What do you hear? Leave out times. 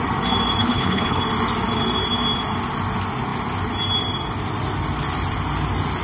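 Hot oil with mustard seeds sizzling in a pan as rava uttapam batter is ladled in and spread, a steady hiss with fine crackle.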